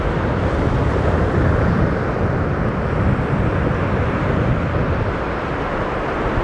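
Wind buffeting the microphone in a steady, uneven low rumble, with ocean surf washing behind it.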